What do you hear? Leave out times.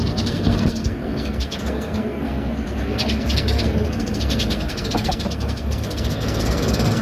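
Small birds chirping and twittering in repeated quick bursts, over a low steady hum.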